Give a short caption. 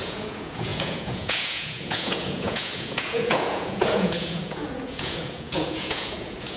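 Karate partner-striking drill: hands and forearms slapping and thudding against bare arms and chests.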